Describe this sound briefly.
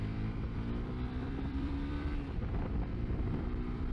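Honda CBR250R's single-cylinder engine pulling under throttle as the bike rides.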